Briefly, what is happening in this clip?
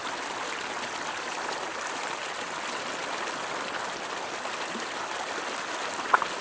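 River water flowing steadily, a continuous even rush of a stream current.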